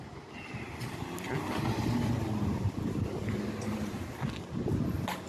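Street traffic: a vehicle passing, its sound swelling to its loudest about two to three seconds in and then fading.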